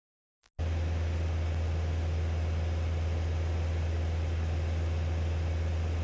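Steady drone of a light aircraft's piston engine and propeller in flight, heard inside the cockpit, with a strong low hum. It starts suddenly about half a second in and holds unchanged.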